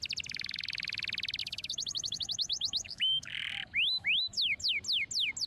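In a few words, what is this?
canary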